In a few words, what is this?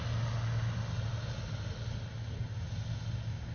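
turboprop airplane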